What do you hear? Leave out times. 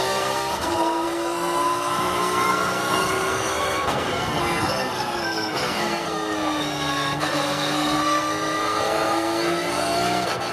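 Porsche 911 GT3 Cup's flat-six race engine heard from inside the cockpit at high revs.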